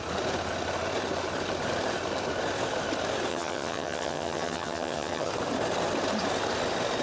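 KTM 790 Adventure R's parallel-twin engine running at low speed over rough grassy ground, heard muffled under a steady rush of wind and tyre noise, with a few faint clicks.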